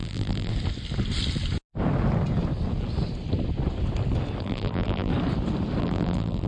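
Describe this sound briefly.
Strong wind buffeting the microphone in a dense, steady rumble.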